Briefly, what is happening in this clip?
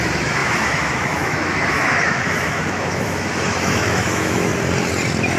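Light road traffic.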